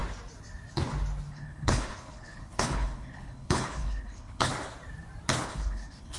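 A steady series of sharp knocks, about one a second, each dying away quickly, like chopping or pounding.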